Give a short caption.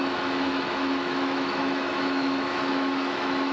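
Airliner turbine noise running steadily at low power: a constant rush with a steady hum and several held whining tones.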